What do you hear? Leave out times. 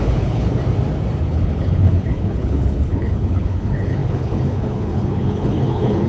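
Kolkata tram running on its rails: a steady low rumble.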